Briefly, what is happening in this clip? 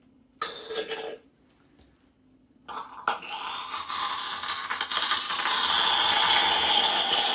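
Half-litre cream whipper siphon, charged with gas cartridges, dispensing foam: a short burst.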